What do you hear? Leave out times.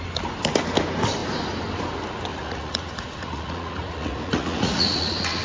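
Tennis balls bouncing and sneakers squeaking on an indoor hard court.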